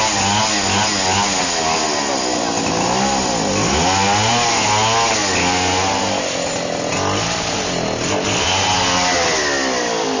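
Stihl two-stroke chainsaw cutting through a wooden plank, running loud and steady, its engine pitch rising and sagging repeatedly as the chain bites into the wood.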